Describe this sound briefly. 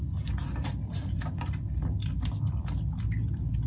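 Close-up chewing and mouth sounds of a person eating saucy smoked sausage, with frequent short wet clicks, over a steady low hum.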